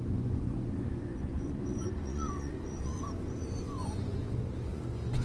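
Afghan hound puppy whimpering, a few short high whines in the middle, over a steady low rumble. A few knocks near the end.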